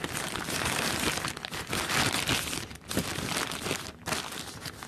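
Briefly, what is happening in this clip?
Thin EVA plastic shower caps crinkling and rustling as hands handle them and stretch their elastic edges, with irregular louder crackles.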